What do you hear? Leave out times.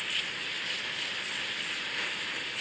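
Aerosol parts cleaner spraying in one long, steady hiss onto the greasy gears of an electric winch, starting suddenly, washing the grease off.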